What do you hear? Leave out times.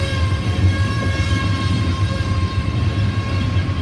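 A loaded coal train rumbling steadily along the track.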